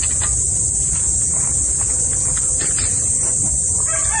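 Steady high-pitched insect chorus, with a few faint taps.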